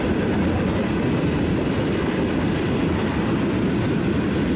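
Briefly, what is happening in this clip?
Freight train cars rolling past close by: a steady rumble of steel wheels on the rails, with faint high steady tones over it.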